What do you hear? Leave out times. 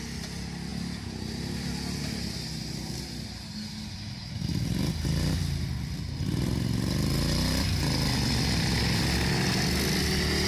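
Ride-on racing lawn mower engine running hard as the mower drives past close by, its pitch rising and falling with the throttle.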